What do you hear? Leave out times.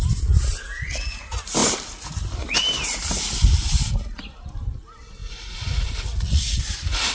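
Steel trowel scraping and smoothing wet concrete on a cast slab, in a long run of short scraping strokes.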